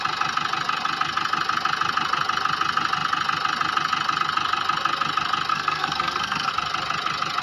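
Car engine idling steadily with an even, fast pulse, heard close up in the open engine bay.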